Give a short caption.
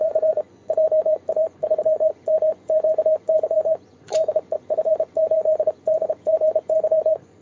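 Morse code sidetone from a ham transceiver.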